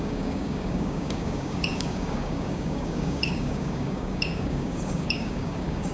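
Short, high clicks at irregular intervals, five of them, over a steady low hum.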